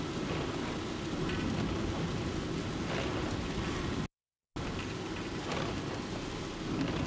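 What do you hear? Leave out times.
Cabin noise of a car driving on a wet highway in the rain: a steady low rumble of tyres and wind, with rain ticking on the windshield and the wiper sweeping.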